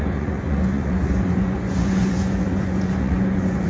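A steady low mechanical hum, with faint rustling about halfway through.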